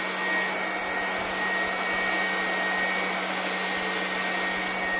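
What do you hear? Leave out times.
Polymak 400 W electric hand blower running.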